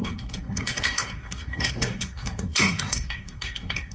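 Light metallic clicks and ticks as a bolt is fitted by hand through the AC compressor and its mounting bracket, with one louder clack a little under three seconds in.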